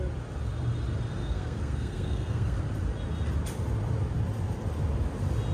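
Steady rumble of road traffic with indistinct voices in the background, and one brief click about three and a half seconds in.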